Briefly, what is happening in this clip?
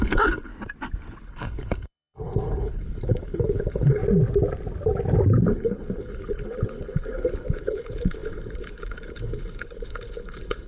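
Water gurgling and sloshing with a string of irregular knocks and clicks.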